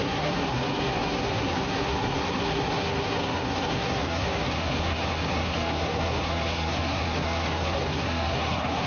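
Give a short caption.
Ultralight aircraft's engine and propeller running steadily in level flight, heard from inside the cockpit with wind noise.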